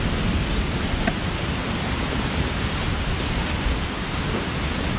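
Steady wind noise with low rumbling buffets on the microphone, an even hiss with no let-up.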